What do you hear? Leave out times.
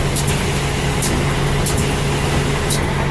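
Mercedes-Benz Citaro bus's 12-litre OM457hLA six-cylinder diesel running at a steady speed, heard from inside the passenger cabin as an even low hum.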